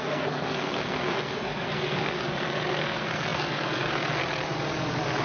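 Aircraft engine running steadily at one constant pitch, loud and unbroken.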